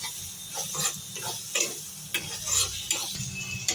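Flat metal spatula scraping and stirring a thick spice masala with peas around a kadai in repeated uneven strokes, over a steady sizzle of oil: the masala being fried down (kosha).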